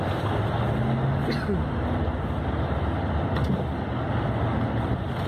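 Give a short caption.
Cabin noise inside a moving long-distance coach: a steady engine hum and road noise, the engine note rising and falling, with scattered short clicks and rattles from the cabin.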